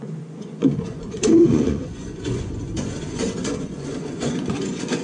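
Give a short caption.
Nichrome wire being threaded and pulled through an icemaker's aluminium cutter-grid frame.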